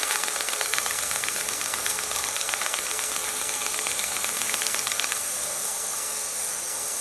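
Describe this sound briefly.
TIG welding arc on a cast iron part, melting in a cast iron filler rod.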